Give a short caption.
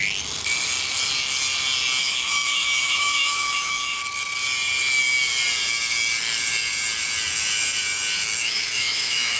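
Electric disc sander (angle grinder) grinding rust and scale off a steel plate.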